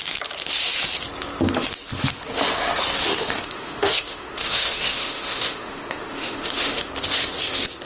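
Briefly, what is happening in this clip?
A cardboard box slid open and plastic wrapping and a paper instruction leaflet handled by hand, making irregular crinkling and rustling with scattered taps and scrapes.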